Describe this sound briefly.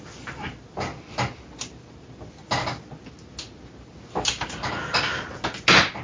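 Hands working on a plastic GM truck instrument cluster while the gauge needles are fitted back on their shafts: scattered small clicks and taps.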